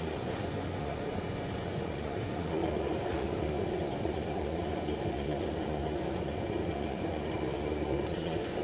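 Steady low rumble of machinery, with a faint hum running through it.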